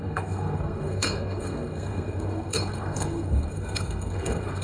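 Masala spice paste being mixed by hand in a stainless steel bowl: soft wet stirring with a few sharp clicks against the steel, the two loudest about a second and a half apart.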